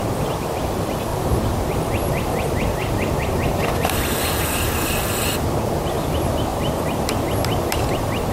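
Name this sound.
birds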